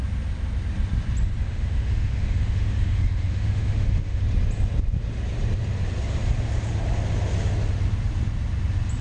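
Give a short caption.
Low, steady rumble of an approaching diesel freight train led by a Norfolk Southern AC44C6M locomotive, heard from afar and slowly growing louder.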